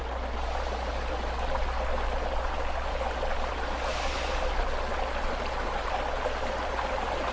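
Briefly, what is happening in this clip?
A steady rushing hiss that slowly grows louder, over a low steady hum.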